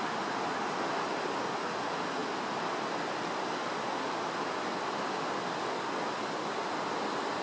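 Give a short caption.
Steady rushing of water churned up in a cruise ship's wake, an even hiss with no breaks.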